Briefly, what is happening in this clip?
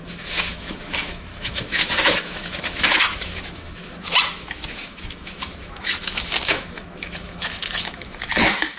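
Packing materials being handled: plastic wrapping crinkling and tape tearing in irregular, sharp bursts.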